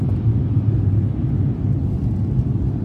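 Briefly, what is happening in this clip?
Jet airliner's engines and airflow heard inside the passenger cabin: a steady low rumble in the climb shortly after takeoff.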